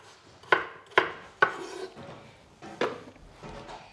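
Kitchen knife cutting a peeled potato into cubes on a wooden chopping board: about five sharp chops at uneven intervals.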